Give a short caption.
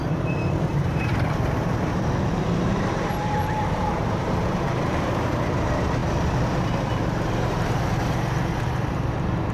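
Honda motorcycle's engine running steadily while riding in city traffic, with road and wind noise.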